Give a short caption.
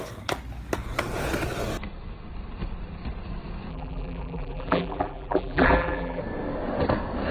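Skateboard sounds: sharp clacks of the board popping and landing on concrete and a metal flat rail.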